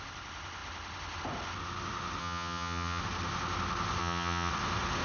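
Huge carpet cropping machine running along a wool carpet, shearing the pile level. A steady mechanical noise grows louder, and a high whine joins about one and a half seconds in.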